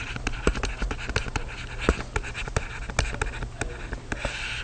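A stylus writing by hand on a tablet: a quick, uneven run of light taps and short scratchy strokes.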